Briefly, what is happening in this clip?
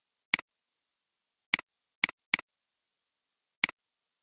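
Computer mouse clicking, one sharp single click at a time at uneven gaps, about thirty clicks in all with dead silence between. These are the clicks that place anchor points while a path is traced with Photoshop's Pen tool.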